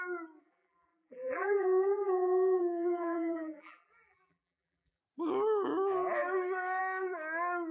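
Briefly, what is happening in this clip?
Siberian husky howling.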